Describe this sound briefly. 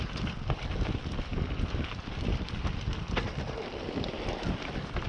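Mountain bike being ridden down a trail: a constant rush of wind on the microphone and tyre noise, with frequent knocks and rattles from the bike over rough ground.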